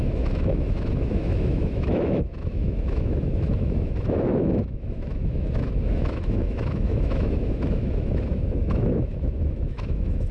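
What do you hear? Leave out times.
A horse galloping on grass, its hoofbeats striking in a running rhythm under a steady loud rush of wind over the microphone.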